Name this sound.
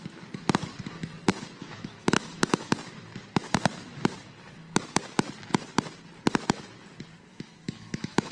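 fireworks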